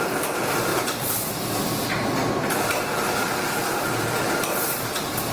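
Steady mechanical din of a flour mill's bagging line, with the sack conveyor and the bag-closing sewing machine running and a few faint knocks.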